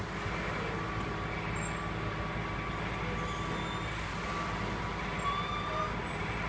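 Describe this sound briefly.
Roadtec cold planer's diesel engine running steadily, with a steady high whine, as the machine crawls on its tracks up ramps onto a low-bed trailer.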